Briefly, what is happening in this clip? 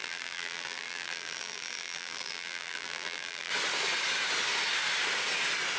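Passenger train hauled by an EP20 electric locomotive passing by: steady loud wheel-and-rail noise.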